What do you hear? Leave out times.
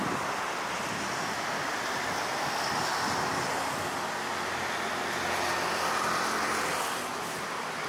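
Alstom Citadis 305 light-rail tram pulling away along the track and moving off, over steady road traffic noise.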